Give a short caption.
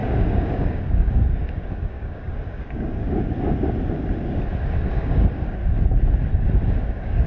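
Airflow of a paraglider in flight rushing over the microphone.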